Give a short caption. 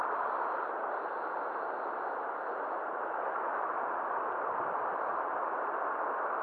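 Steady rush of a fast-flowing river rapid.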